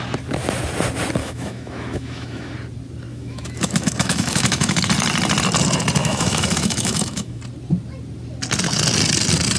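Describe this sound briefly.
Plastic toy train engine and flatbed wagon rattling along plastic toy track in several separate bursts of dense clicking, with quieter stretches between.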